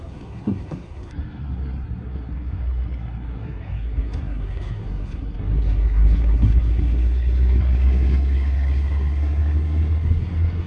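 Outdoor street ambience with a steady low rumble, which grows louder about six seconds in and cuts off abruptly just before the end.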